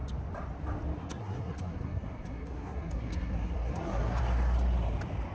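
City street ambience with a steady low rumble; a vehicle passes, swelling loudest about three and a half to four and a half seconds in.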